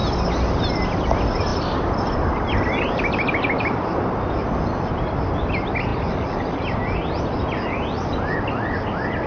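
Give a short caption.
Steady background noise with small birds chirping in short repeated bursts now and then, and a faint high steady tone like insects buzzing.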